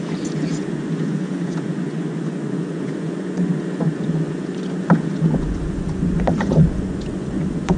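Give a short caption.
Scattered small clicks and knocks from a spinning rod and reel being jerked and handled in a plastic sit-on-top kayak.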